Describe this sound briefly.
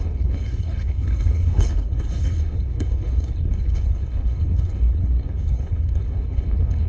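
Steady low rumble of a long-distance sleeper train running, heard from inside a passenger compartment, with occasional faint clicks over it.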